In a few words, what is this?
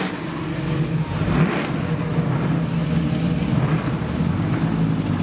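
car engine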